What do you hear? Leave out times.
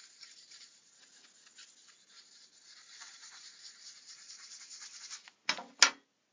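Rag rubbing paste wax onto a steel carpenter's square.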